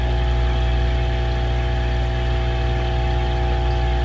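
Steady electrical hum of running aquarium equipment, a low drone with a few fixed higher tones and no change in level.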